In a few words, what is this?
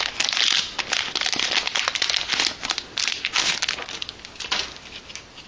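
foil wrapper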